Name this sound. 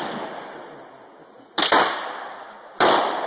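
rifle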